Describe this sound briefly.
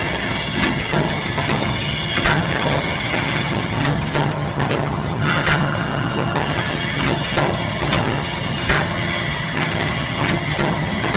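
Automatic hinge joint fence machine running: a steady mechanical clatter from its chain drives and wire-working heads.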